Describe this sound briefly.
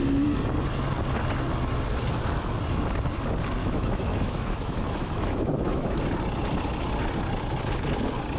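2019 KTM EXC 300 TPI two-stroke dirt bike engine running under a rider, its revs rising and falling over and over as the throttle is worked.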